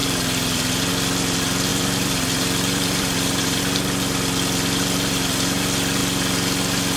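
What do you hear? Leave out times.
Small electric pump motor of a homemade miniature pressure washer running steadily with a constant hum, over the hiss of its spray gun jetting water.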